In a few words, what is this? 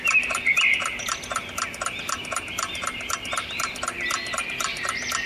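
clock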